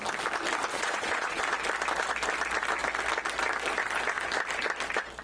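Congregation applauding: dense clapping from many hands that dies away near the end.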